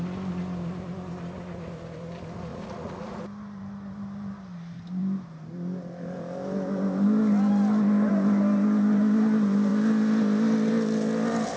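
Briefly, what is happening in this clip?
Rally car engines running hard on a gravel stage, the note rising and dropping as the revs change.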